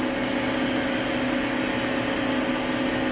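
Steady hum of running machinery with a low, even tone, and a faint tick about half a second in.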